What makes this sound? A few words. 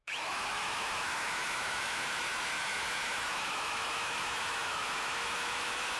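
angle grinder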